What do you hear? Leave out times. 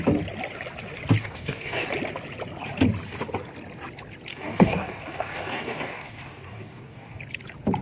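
Paddle strokes splashing water beside a small wooden outrigger canoe, with sharp knocks of wood and gear against the hull.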